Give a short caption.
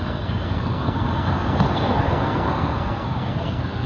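A basketball bouncing on a concrete court, heard as scattered sharp knocks at irregular intervals over a steady background traffic hum.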